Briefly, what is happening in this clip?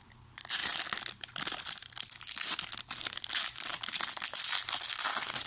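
Foil trading-card pack wrapper being torn open and crinkled by hand.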